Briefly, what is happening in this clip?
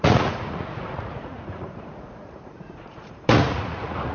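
Aerial fireworks display: a quick string of shell bursts and crackle.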